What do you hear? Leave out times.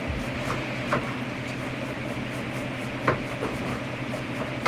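Knife cutting leafy greens on a cutting board.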